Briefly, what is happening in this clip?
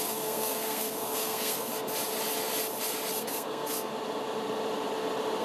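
An airbrush hisses steadily while spraying gold paint onto a scale model car body, with a steady hum under the hiss.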